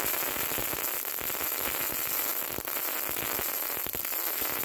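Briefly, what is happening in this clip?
MIG welding arc on solid wire.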